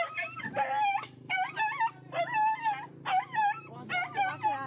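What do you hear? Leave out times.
A dog howling and yelping in pain from a machete wound to its leg. First come four long, drawn-out high cries.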